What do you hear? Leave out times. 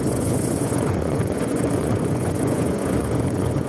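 Motorcycle riding at a steady speed on a paved road: wind rushing over the microphone, with the engine running underneath.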